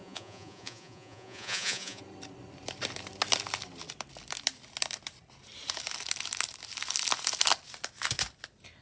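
Plastic resealable pouch crinkling as it is handled in the hands, in several irregular bursts with small sharp clicks, the longest and loudest about six to seven seconds in.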